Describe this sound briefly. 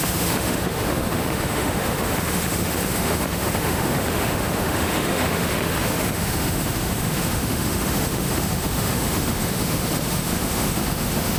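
DJI Phantom quadcopter's four electric motors and propellers droning, heard close up from the camera slung beneath it.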